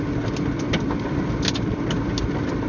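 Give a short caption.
Hailstones pelting a car's body and windows in many irregular sharp taps, over the steady low hum of the car's engine idling.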